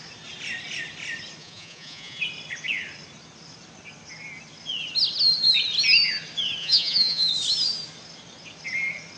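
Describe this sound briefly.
Songbirds of the dawn chorus singing.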